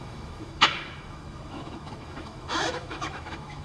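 Handling noise from a gloved hand tilting and swirling a plaster-backed silicone mold with liquid resin inside: one sharp click about a second in and a brief rustle near three seconds, over a faint steady hum.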